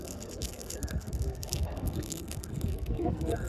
Sound effects > Human sounds and actions
chew crispy fried potato